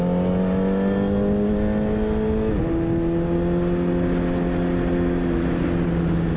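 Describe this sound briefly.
Motorcycle engine pulling away.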